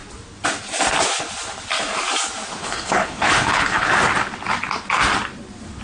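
Rustling and scraping of a black plastic plant pot and loose potting soil being handled over a plastic tray while a plant is eased out of its pot for transplanting. The irregular scuffs and crumbles start about half a second in and are loudest a little past the middle.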